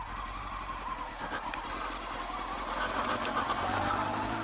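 Honda Fireblade motorcycle engine running at low revs as the bike rolls along, its note rising a little and getting louder about four seconds in as it pulls away.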